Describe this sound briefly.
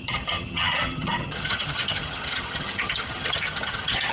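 Dumplings deep-frying in hot oil in a small stainless steel mess tin with a wire basket.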